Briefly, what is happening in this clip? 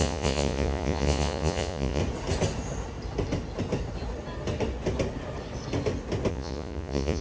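JR E217 series electric commuter train pulling out of the station and passing close by, a continuous rumble from the cars with sharp wheel clicks, often in close pairs, as the bogies cross rail joints.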